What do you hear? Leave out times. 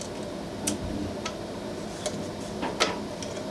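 Irregular small clicks and taps from a hand tool turning the screws of a Prusa i3 MK3 heatbed down onto nylock nuts, a turn at a time on each screw, over a steady low hum.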